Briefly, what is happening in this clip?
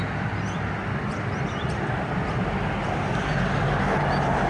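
Electric multiple unit passenger train pulling away from a station and drawing closer: a low, steady hum and rumble of motors and wheels that grows gradually louder.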